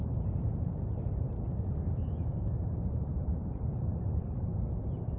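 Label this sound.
bird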